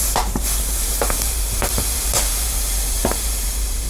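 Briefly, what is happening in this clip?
Hands handling food and kitchen things.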